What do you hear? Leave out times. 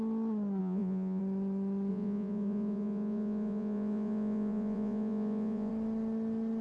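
Super FJ single-seater's Honda 1.5-litre four-cylinder engine pulling at high revs under full throttle, heard from the cockpit. Its pitch climbs steadily.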